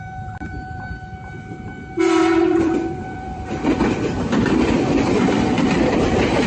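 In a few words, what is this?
commuter train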